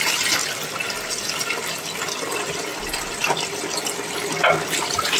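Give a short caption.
Tap water running into a plastic basin in a stainless steel sink, with hands splashing and rubbing fish in the water.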